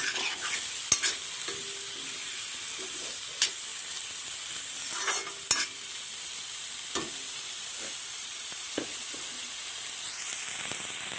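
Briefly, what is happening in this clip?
Eggplant and potato pieces sizzling in hot oil in a metal kadai as a spatula stirs them.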